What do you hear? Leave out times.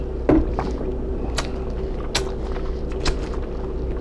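Close-miked wet mouth sounds.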